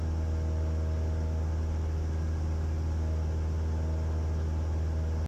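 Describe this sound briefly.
Cessna 172's piston engine and propeller droning steadily, heard inside the cabin.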